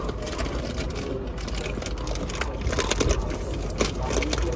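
Plastic sweets packet crinkling and rustling as it is handled and opened, a rapid, irregular run of small crackles.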